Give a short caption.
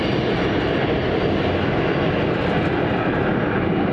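Jet engines of a Boeing 767-300 freighter during touchdown and landing rollout on the runway, a loud, steady rumble that holds its level throughout.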